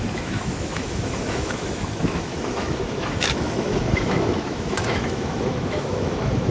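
SNCF 140 C 231 steam locomotive, a 2-8-0 Consolidation, working a train of coaches past. Its exhaust and running gear make a steady rumble, with a few sharp clicks partway through.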